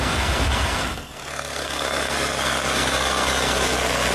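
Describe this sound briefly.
Motor vehicle engine and road noise, a low rumble under a dense hiss.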